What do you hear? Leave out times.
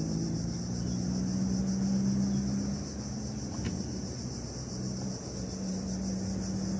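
An engine drone over a low rumble.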